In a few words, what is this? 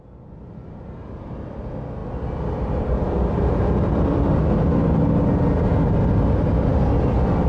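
rumble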